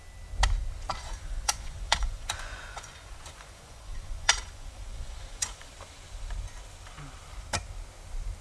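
Shovel blade working into soil: about a dozen irregularly spaced sharp clicks and knocks over a low rumble.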